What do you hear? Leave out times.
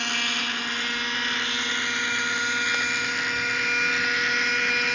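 Thunder Tiger Raptor 50 nitro RC helicopter in forward flight, its glow engine and rotor making a continuous high whine. The pitch rises and falls as it passes and turns.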